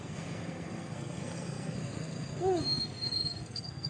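Road traffic going by with a steady low rumble. A short pitched note rises and falls about two and a half seconds in.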